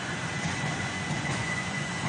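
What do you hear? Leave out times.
A Southern electric multiple-unit train pulling out along the platform and gathering speed. Its wheels click over the rail joints in a rhythm that quickens and grows louder, over a steady high whine.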